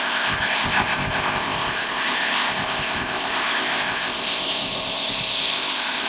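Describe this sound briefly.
Eurocopter EC135 helicopter starting up.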